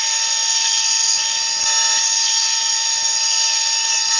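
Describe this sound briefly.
Bandsaw running and cutting a bird shape out of thin plywood.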